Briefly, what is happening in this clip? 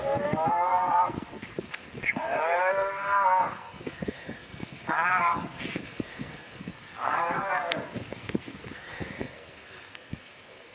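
Scottish Highland cattle mooing, five long calls with the last the longest, and short low noises between them. The herd is stirred up by Berkshire piglets crowding a calf.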